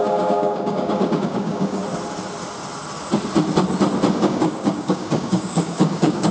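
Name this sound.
steam locomotive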